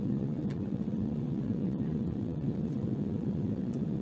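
Cabin noise of a jet airliner in flight, heard from inside the cabin: a loud, steady, low roar of engines and airflow with an even hum under it.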